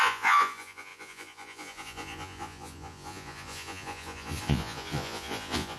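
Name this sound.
dog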